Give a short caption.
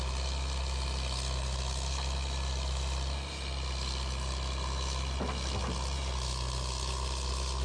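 Heavy diesel engines of dump trucks and a crawler excavator running with a steady deep drone.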